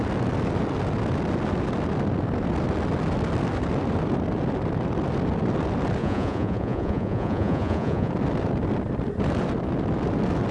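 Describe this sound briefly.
Steady drone of a Cessna 172's piston engine and propeller, heard from inside the cabin in flight and mixed with the rush of air. This is the airplane descending on its approach to landing.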